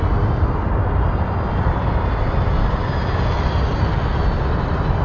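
Steady low rumble of wind on the microphone, with the faint wavering whine of an FMS Ranger's electric motor and propeller as the RC plane flies overhead.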